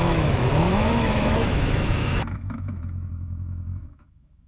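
Honda CBF600's inline-four engine revving as the motorcycle pulls away, its pitch dipping and then climbing. About two and a half seconds in it drops to a lower, steady note, which cuts off about a second later.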